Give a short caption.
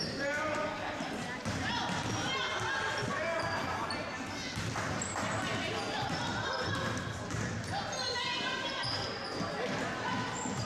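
Voices of players and spectators calling and shouting in a large, echoing gymnasium, with a basketball bouncing on the hardwood court.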